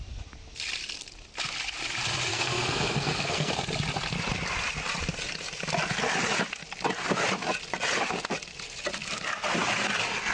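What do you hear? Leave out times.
Wet concrete sliding and slopping out of a tipped wheelbarrow into wooden formwork, with repeated scraping and knocking strokes as the load is worked out of the barrow.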